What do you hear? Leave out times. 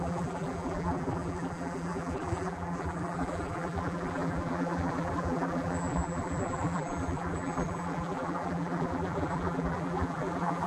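Steady road noise of a car driving at town speed, mostly tyre and engine rumble.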